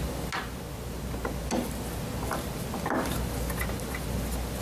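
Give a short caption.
Small metal clicks and taps as a driver is worked in the little screws of a metal cup seal retaining ring to take them out.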